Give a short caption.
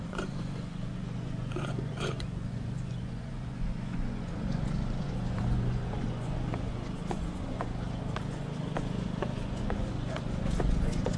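A motor running steadily with a low hum that shifts pitch a few times.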